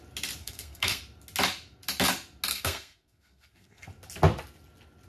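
Chain snap cutter worked around a small Keokuk geode: the chain links and handle click and knock several times as it is tightened, then a single loud crack about four seconds in as the geode splits. The geode is solid rather than hollow.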